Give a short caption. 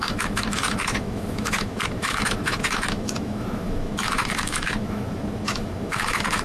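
Typing on a computer keyboard: four quick bursts of key clicks with short pauses between.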